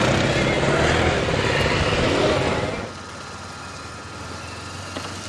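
Motorcycle engines revving hard with pitch rising and falling, then a cut about three seconds in, after which it drops to the quieter, steady low hum of a motorcycle running at low speed.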